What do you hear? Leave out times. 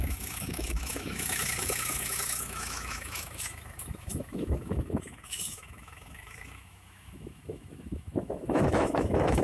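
Swaraj 735 FE tractor's diesel engine running under load as it drags a tine cultivator through dry soil, the sound coming and going in loud, uneven surges.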